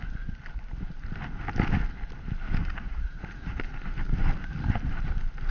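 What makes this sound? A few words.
skiing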